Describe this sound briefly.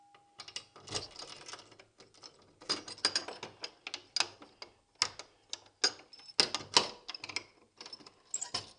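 An FCI manual fire-alarm pull station being opened and reset by hand: a series of irregular clicks, snaps and rattles from its plastic and metal mechanism.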